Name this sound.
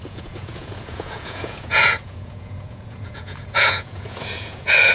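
human breathing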